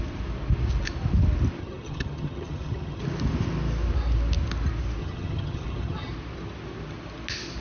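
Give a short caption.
Blue-handled nippers snipping through a thick, crumbly toenail: about six sharp snaps at irregular intervals, over low handling rumble.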